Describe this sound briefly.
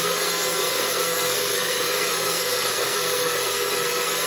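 Countertop blender with a glass jar running at a steady speed, blending a liquid coquito mixture.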